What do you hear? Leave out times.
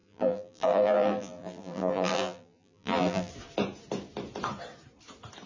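Plastic treat-dispensing feeder toy scraping and clattering on a wooden floor as a corgi noses and pushes it, in about four irregular bouts.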